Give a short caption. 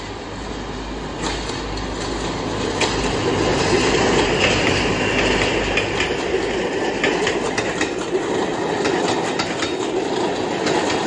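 Clayton Class 17 diesel locomotive approaching and passing.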